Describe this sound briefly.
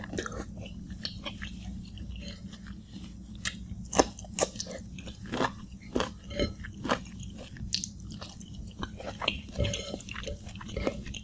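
Close-miked eating of panta bhat, water-soaked rice eaten by hand: chewing and wet mouth clicks, mixed with fingers squishing the soaked rice in the bowl.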